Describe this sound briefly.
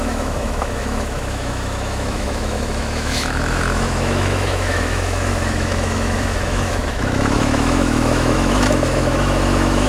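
BMW R1250 GS Adventure's boxer-twin engine running at low revs as the bike rides slowly down a rough dirt track, under a steady rushing noise.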